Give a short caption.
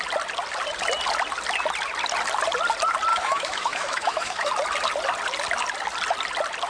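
A shallow stream trickling and babbling over stones, a steady, continuous rush of water.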